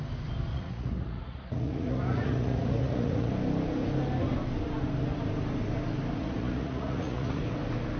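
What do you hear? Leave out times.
City street ambience: traffic noise from passing cars.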